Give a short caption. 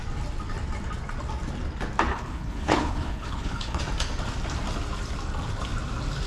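Distilled water pouring steadily from a plastic gallon jug into a plastic utility jug, filling it to mix a water-based racing coolant.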